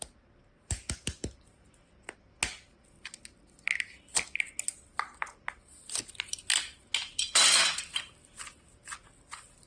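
Hard plastic toy container handled and pried open by hand: a string of sharp plastic clicks and taps, with one louder, longer crackle about three-quarters of the way through.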